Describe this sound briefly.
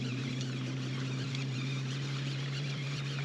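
Electric trolling motor humming.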